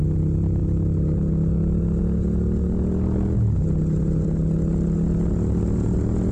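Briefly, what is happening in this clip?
Yamaha MT-07's 689 cc parallel-twin engine through a Yoshimura exhaust, riding under way, its note rising and falling with the throttle.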